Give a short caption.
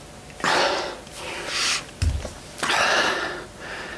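A man breathing hard after a set of heavy kettlebell lifts.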